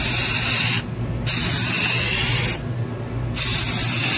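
Rust-Oleum deep forest green spray paint can hissing in three bursts of about a second each, with short pauses between them.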